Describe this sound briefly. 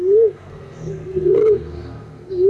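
Recorded lure call of the punai walik fruit dove.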